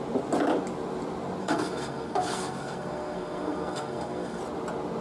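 Sharp metallic clinks and taps of pliers and cast lead scraps on an aluminium plate under a bottom-pour lead-casting pot. The loudest cluster comes about half a second in, with single clinks near two seconds and near the end. A steady low hum runs underneath.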